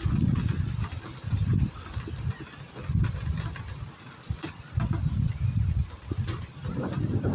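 Thunderstorm rain falling steadily as a continuous hiss, with irregular low rumbling swells about every second and a couple of sharp ticks of drops around the middle.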